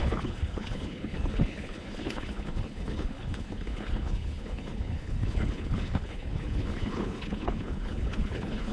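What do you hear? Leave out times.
Mountain bike riding down a rocky dirt singletrack: tyres rolling and crunching over dirt and stones under a continuous low rumble, with the bike rattling and knocking over the rough ground.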